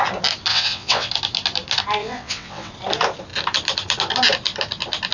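A small hand tool worked in quick strokes along the leather welt and sole edge of a boot, giving runs of fast, light clicks and scrapes, densest a little past halfway.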